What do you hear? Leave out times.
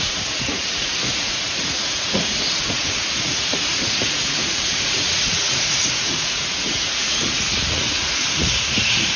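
Steady hiss of escaping steam from steam locomotive 5917, heard from a carriage of the moving train, with scattered low knocks underneath.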